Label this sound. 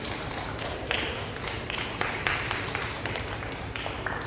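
clapping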